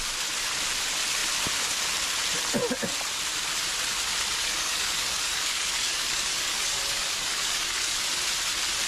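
Rain-fed waterfall rushing: a steady, loud hiss of falling water, with a brief voice about three seconds in.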